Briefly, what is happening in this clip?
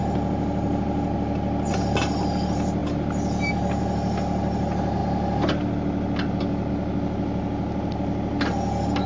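John Deere compact tractor's diesel engine running steadily while driving a John Deere 270B backhoe digging out a tree stump. The engine note shifts several times as the hydraulics take load moving the boom and bucket, with scattered short knocks and scrapes from the bucket working the stump.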